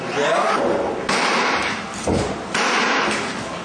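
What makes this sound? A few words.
knocks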